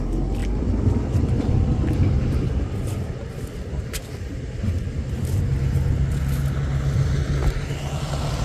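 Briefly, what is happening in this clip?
Red Case IH tractor engine running as it drives up the track pulling a green trailer.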